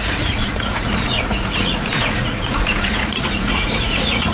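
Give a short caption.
Chickens clucking.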